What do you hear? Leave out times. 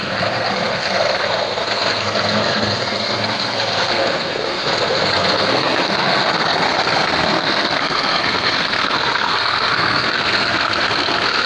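Hornby model trains running on the layout: a steady whirr of small electric motors with wheels clattering along the track.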